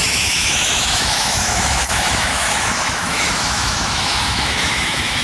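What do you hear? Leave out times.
Steady outdoor rushing noise with a hiss that sweeps slowly up and down in pitch.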